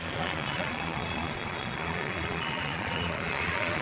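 Steady road traffic noise from passing cars and motorcycles.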